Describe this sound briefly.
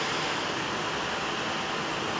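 Washtec SoftWash rollover car wash gantry running over a car.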